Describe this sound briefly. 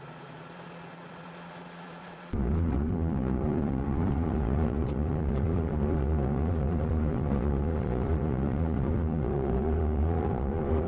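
Car engine and road noise heard while driving.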